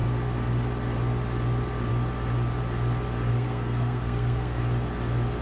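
Carrier heat pump outdoor unit running with a steady hum.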